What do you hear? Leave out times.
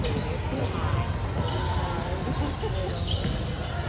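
Basketballs bouncing on a hardwood gym floor during play, over a steady background of voices from players and spectators, echoing in a large hall.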